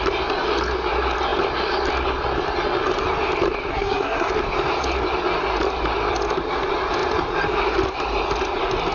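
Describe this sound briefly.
The wheels of a G-scale garden-railway train roll steadily along the track, a continuous grinding rumble with frequent small irregular clicks. It is heard up close through a camera riding on the flat wagon that the LGB Stainz locomotive pushes.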